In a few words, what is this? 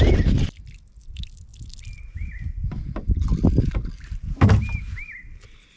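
water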